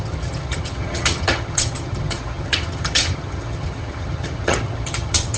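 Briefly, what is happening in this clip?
Wood fire crackling in a brick oven.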